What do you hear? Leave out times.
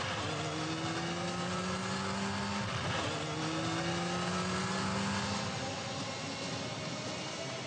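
Motorcycle engine at full throttle, its pitch climbing and dropping back at each gear change, over and over, over a steady rushing noise.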